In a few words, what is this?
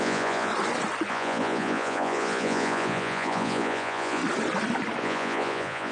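river water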